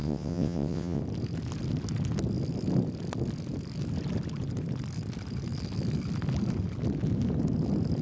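Wind buffeting the microphone in a steady low rumble, over choppy lake water.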